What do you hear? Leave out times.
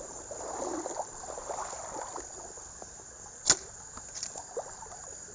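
Steady high-pitched chirring of night insects such as crickets, over the soft trickle of a shallow rocky stream.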